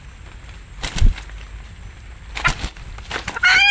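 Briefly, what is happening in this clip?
Female red junglefowl caught in a snare, struggling: two short bursts of flapping and rustling.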